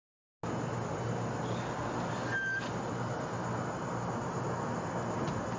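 Dead silence for a moment, then a steady background hiss and rumble cuts in abruptly and holds evenly, with a brief faint tone and a light click about two and a half seconds in.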